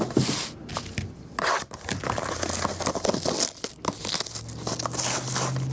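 Shrink-wrapped trading-card boxes being handled and set down on a countertop: crinkling plastic wrap, scraping and light knocks of cardboard.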